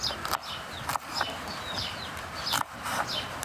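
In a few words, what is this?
bird, knife chopping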